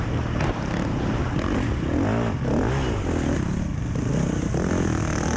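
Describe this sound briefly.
Motocross bike engine heard close up from the rider's helmet, revving up and down again and again with the throttle and gear changes.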